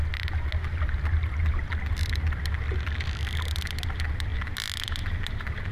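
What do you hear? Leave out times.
Sperm whales clicking underwater: a dense stream of sharp clicks over a steady low rumble, with a few louder clicks standing out now and then. These are the whales' social coda exchanges, a family 'conversation' of repeated click patterns.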